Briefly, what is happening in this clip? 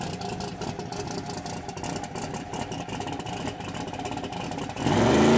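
Drag-racing car engines at full throttle, in two separate takes.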